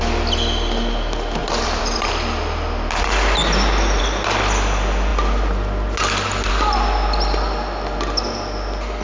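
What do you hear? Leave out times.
Badminton rally in a hall.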